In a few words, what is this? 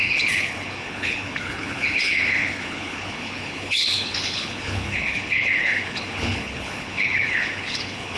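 lovebird chick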